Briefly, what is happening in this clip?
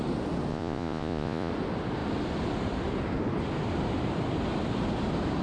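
Ocean surf breaking and washing up a sandy beach, a steady rushing noise.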